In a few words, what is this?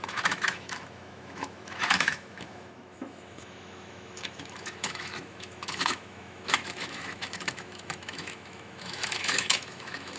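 toy truck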